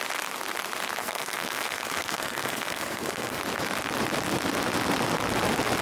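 Background rain ambience: steady rain falling, with many small drop ticks. A low rumble builds in underneath near the end.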